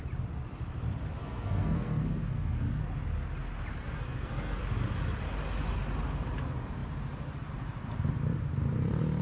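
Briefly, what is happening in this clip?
Cars driving past on a town street, a steady traffic rumble that swells and fades as vehicles go by, with faint voices of passers-by.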